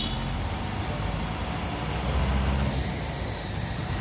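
Eicher Terra 25 tipper truck's diesel engine running as it drives past at low speed, louder for a moment about halfway through. A short horn toot sounds right at the start.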